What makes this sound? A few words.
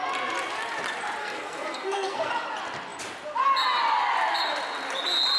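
handball game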